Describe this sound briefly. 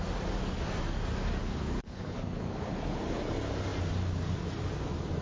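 Loud, steady roar of a roadside street-food stall, with a deep rumble underneath: a cooking fire under a boiling wok and road traffic.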